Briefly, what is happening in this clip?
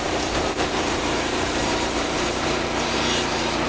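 Gasoline engine of a Hud-son Slabber portable bandsaw mill running steadily under load as its band blade cuts through a dense red oak log.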